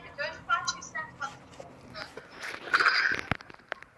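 Voices in a hall: speech through the first half, a louder spoken word about three seconds in, then two short knocks.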